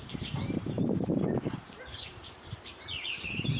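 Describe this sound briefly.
Many short, high bird chirps and twitters, with irregular low knocks and scuffs in a few bursts: a common blackbird pecking at a walnut shell on bare soil.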